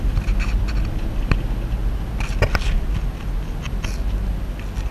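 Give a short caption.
Steady low drone of a small car's engine and road noise heard inside the cabin while driving, with occasional sharp clicks and rattles.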